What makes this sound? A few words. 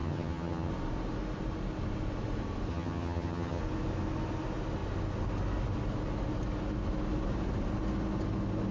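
machine hum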